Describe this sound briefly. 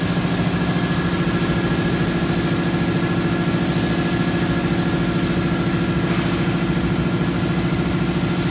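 Steady mechanical hum of workshop machinery running.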